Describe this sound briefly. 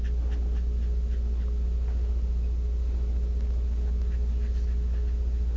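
A steady low hum with a fainter constant tone above it, and now and then faint soft scratches of a watercolour brush on paper.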